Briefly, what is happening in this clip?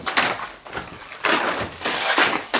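An old black covering layer being peeled and torn up off pine floorboards by hand: crackling, tearing and scraping in long stretches with brief pauses between pulls.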